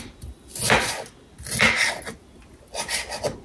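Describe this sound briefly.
Chef's knife cutting a slightly frozen raw chicken breast into cubes on a clear cutting board.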